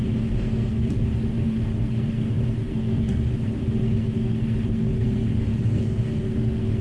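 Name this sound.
computer clicks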